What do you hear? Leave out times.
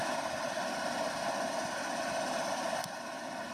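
Electric regional trains: a double-deck train approaches with a steady whining hum.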